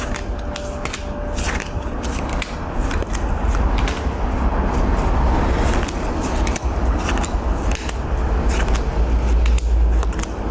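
Divination cards being handled on a table, a run of quick clicks and rustles over a low rumble.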